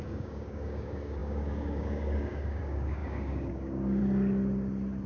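Low rumble of a passenger train hauled by a TEP70BS diesel locomotive, with a droning engine hum that swells to its loudest about three and a half seconds in.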